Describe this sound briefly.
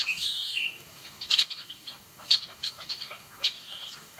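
A flock of small songbirds at a seed feeder chirping busily and constantly.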